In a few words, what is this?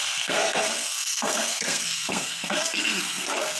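frying pan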